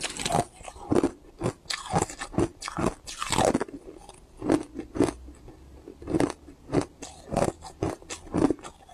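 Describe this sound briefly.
Hard ice being chewed close to the microphone.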